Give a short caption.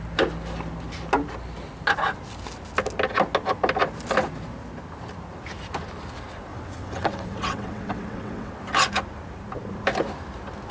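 Metal hand tools clinking and clicking on the mounting bolts of the auxiliary drive belt's plastic cover as they are undone. Scattered sharp clicks.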